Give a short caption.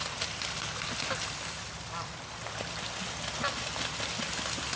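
Canada geese and ducks bathing on a pond: splashing and wing-flapping on the water, with a few short calls.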